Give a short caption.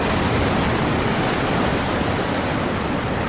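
Stormy sea surf.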